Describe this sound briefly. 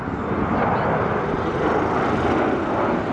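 Jet engine noise from a formation of six fighter jets flying past.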